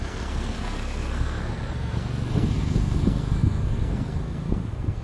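A road vehicle passing along the road, a broad rumble that swells in the middle and eases off toward the end.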